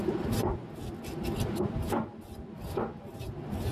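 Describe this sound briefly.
Kitchen knife shaving the fibrous husk off a raw bamboo shoot: a continuous scraping, rubbing sound.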